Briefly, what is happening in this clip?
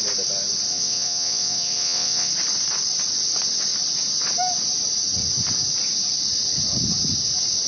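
Steady, high-pitched drone of insects.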